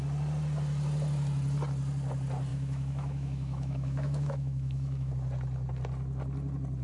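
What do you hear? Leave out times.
Toyota FJ Cruiser's 4.0-litre V6 running at low revs as it crawls over rocks, the engine note wavering slightly with the throttle, with stones clicking and crunching under the tyres.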